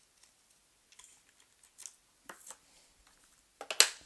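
Scissors snipping through patterned paper, a few scattered, quiet cuts, with a sharper knock just before the end.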